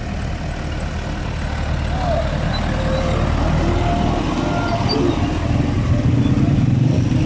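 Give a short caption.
Engines of a slow convoy of pickups, a truck, a van and motorcycles passing close by.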